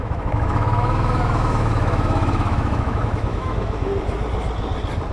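Royal Enfield single-cylinder motorcycle engine running with a rapid, even beat as the bike pulls away at low speed.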